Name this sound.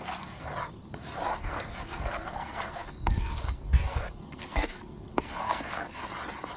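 scraping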